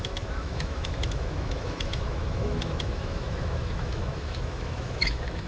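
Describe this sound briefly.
Outdoor rumble from wind buffeting a moving camera's microphone, with scattered clicks throughout.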